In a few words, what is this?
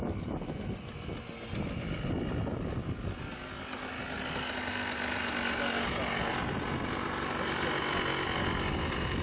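ATV engine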